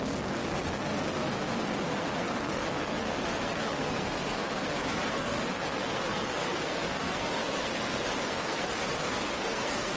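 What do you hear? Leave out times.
Loud, steady rushing noise of ocean surf mixed with wind buffeting the microphone.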